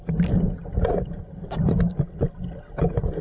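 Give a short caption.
Muffled underwater sound picked up through an action camera's waterproof housing: irregular low rumbling from water moving around the housing, with sharp knocks and clicks as the camera is swung and handled.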